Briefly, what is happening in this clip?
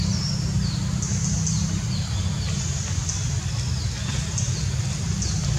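Forest ambience.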